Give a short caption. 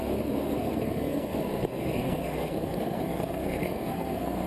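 Go-kart engine running under the driver, its pitch rising and falling as the kart speeds up and slows through the corners of an indoor track.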